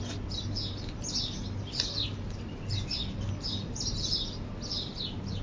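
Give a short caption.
Many small birds chirping without a break, a dense chatter of short high chirps, over a steady low hum.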